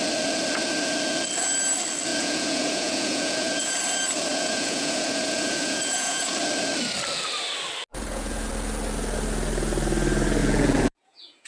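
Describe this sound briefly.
Table saw running and ripping wood strips, the blade biting into the wood several times.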